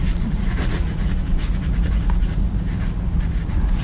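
A pencil scratching on paper on a clipboard as notes are written, in many short strokes, over a low steady hum.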